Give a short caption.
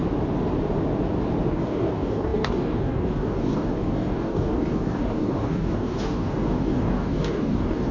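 Steady cabin noise of a four-engine Airbus A340-600 in flight: engine and airflow noise heard inside the galley and cabin.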